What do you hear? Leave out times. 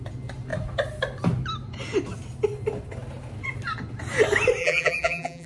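Men laughing in short bursts.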